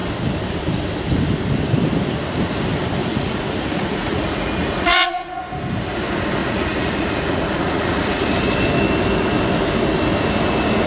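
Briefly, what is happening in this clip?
Colas Rail Class 56 diesel locomotive 56113, with its sixteen-cylinder Ruston engine, working a freight train as it approaches and passes.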